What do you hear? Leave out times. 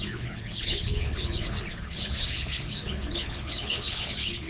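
A flock of budgerigars chattering and warbling together, a continuous mass of quick chirps that swells and eases in waves.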